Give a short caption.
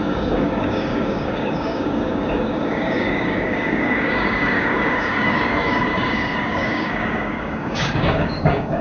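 Tram running along street track, heard from the driver's cab: a steady rumble.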